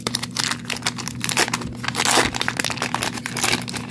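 Wax-paper wrapper of a 1990 Donruss baseball card pack being torn open and crumpled by hand, a run of crinkling crackles that is thickest about two seconds in.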